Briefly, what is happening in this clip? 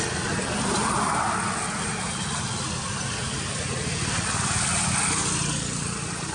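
Road traffic: a steady low rumble with several vehicles passing in turn, each one swelling and fading, the later passes louder.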